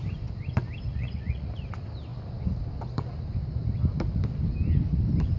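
A basketball bouncing on an outdoor hard court: sharp single bounces at irregular intervals, about eight in all. Under them is a steady low rumble of wind on the microphone.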